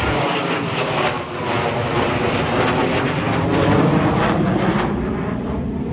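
Pair of Flanker-family twin-engine jet fighters flying past in formation, a loud jet roar. Falling tones sweep through the noise, and it is loudest about four seconds in. The sharp top of the roar then fades as the jets move away.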